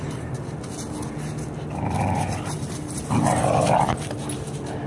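Dogs growling while they play tug-of-war over a stick. The growling comes in two bouts, about two seconds in and again around three and a half seconds, the second louder, and ends with a sharp click.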